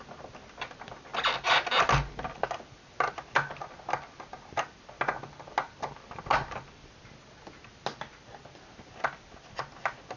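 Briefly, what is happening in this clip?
Handling of a TRS-80 Model 1's keyboard assembly and plastic case during reassembly: irregular clicks, light knocks and rubbing.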